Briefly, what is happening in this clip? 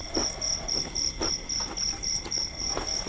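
Crickets chirping in a steady, rapid, evenly pulsed high trill. Scattered soft clicks and smacks of close-up chewing and eating by hand sound over it.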